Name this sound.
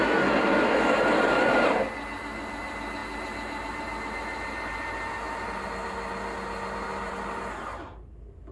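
coffee grinder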